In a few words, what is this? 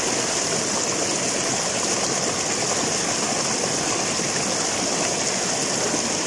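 river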